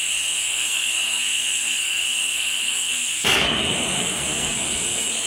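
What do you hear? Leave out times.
Robotic plasma torch cutting steel pipe: a loud, steady hissing whine.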